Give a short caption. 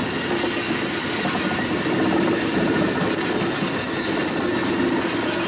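Freight train of tank cars rolling past, a steady loud rumble and rattle of wheels on rail.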